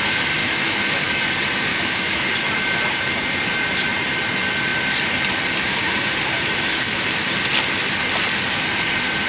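Steady cabin noise inside a Boeing 747-8 airliner: an even rushing hiss with a faint high steady tone. A few faint light clicks of cards being handled in the seat-back pocket come near the end.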